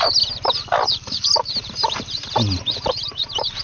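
Young chicks peeping rapidly and without pause in high, thin cheeps, with a mother hen clucking among them. A few knocks of bamboo slats come as the coop gate is moved.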